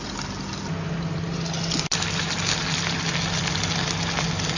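Pomfret frying in shallow coconut oil in a pan: a steady, fairly quiet sizzle with scattered crackles that come thicker after about two seconds.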